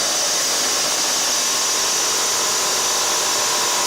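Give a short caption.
Electric power saw running and cutting through a large horse conch shell: a loud, steady grinding whine, its lower tones shifting a little as the blade bites into the shell.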